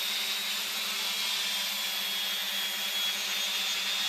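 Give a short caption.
Quadcopter's electric motors and propellers running as it hovers close by: a steady buzz with a high, slightly wavering whine.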